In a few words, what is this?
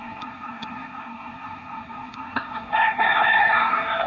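rooster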